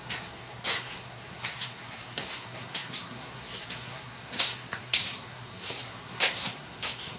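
Scattered light clicks and knocks at irregular intervals, a few sharper ones in the second half, over a low steady hum.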